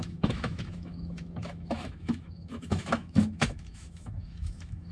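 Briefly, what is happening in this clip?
Irregular knocks and clicks over a steady low hum on a boat.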